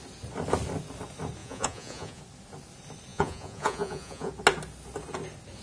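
Scattered light clicks and knocks of a car dynamo control box being handled against its metal mounting panel, with one sharper click a little past the middle.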